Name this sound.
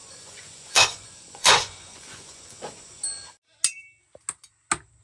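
tyre tools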